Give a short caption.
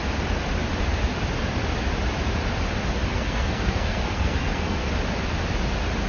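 Waterfall, a steady rushing of falling water with a deep, even noise that never changes.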